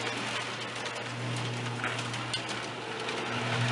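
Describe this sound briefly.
Marx O-27 tinplate toy train running in reverse on three-rail track.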